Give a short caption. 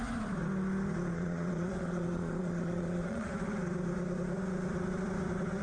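FPV quadcopter's electric motors whining.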